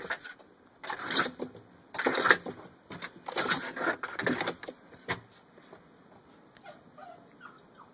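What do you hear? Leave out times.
Cockapoo jumping up at a glass-paned door.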